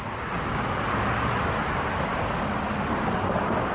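Road traffic: a vehicle's engine and tyre noise builds over about the first second, then holds steady.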